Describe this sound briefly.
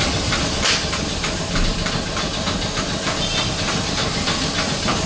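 Compressed-air gravity-feed spray gun hissing steadily as it sprays paint onto a car bonnet.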